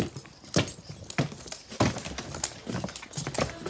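Footsteps on a hard floor at an unhurried walking pace, about two steps a second.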